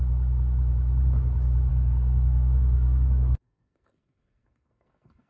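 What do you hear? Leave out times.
Mercedes-Benz S65 AMG's twin-turbo V12 settling from a rev into a steady idle, until the sound cuts out abruptly. After a few faint clicks the engine starts again with a short rev flare and settles into a steady idle.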